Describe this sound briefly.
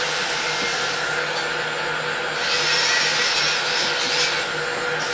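Bosch heat gun running.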